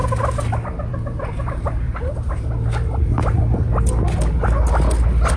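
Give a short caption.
Young first-cross chukar partridges (chakor) making a stream of short, soft chirps.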